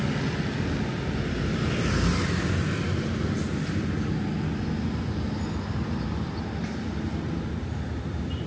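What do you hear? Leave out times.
Steady road traffic of motor scooters and cars driving past.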